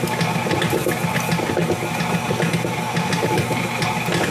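KitchenAid stand mixer running, its motor humming steadily while the beater works flour into stiff cookie dough, with irregular clicks and knocks.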